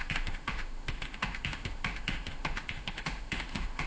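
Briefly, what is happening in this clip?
Typing on a computer keyboard: a steady run of key clicks as numbers are entered one after another into table cells, over a faint low hum.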